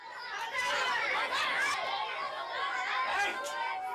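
Many children chattering and talking over one another at once, a continuous babble of young voices.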